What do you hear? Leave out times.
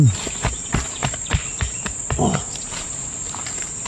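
Steady high-pitched drone of insects, with scattered clicks and rustles of leafy plants being picked by hand.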